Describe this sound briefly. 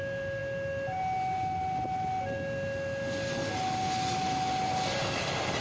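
Level crossing warning alarm sounding a two-tone signal.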